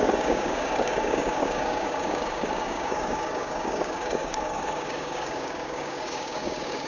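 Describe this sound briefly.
Riding in a moving road vehicle: a loud, continuous rushing noise of travel with engine and wind.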